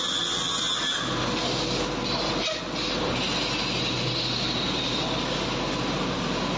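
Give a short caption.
MgO board production-line machinery running: a steady, dense industrial rumble with a high whine that comes and goes.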